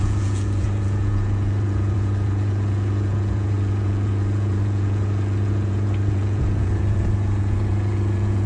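Metal lathe switched on, its electric motor and spinning chuck starting at once and then running at a steady speed with an even hum. The chuck is running true, no longer wobbling, after its run-out was corrected.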